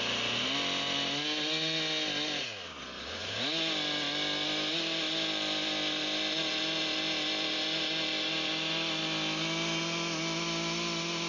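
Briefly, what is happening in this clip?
Stihl two-stroke chainsaw cutting into a log to hollow out a saddle notch, its engine pitch dropping and recovering several times as the bar plunges and sweeps through the wood.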